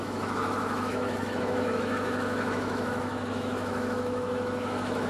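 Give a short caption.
A motor engine running steadily.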